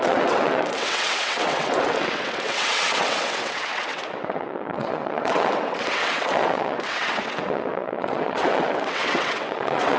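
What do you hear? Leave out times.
New Year's fireworks going off without a break: many rockets and firecrackers banging and crackling in rapid succession.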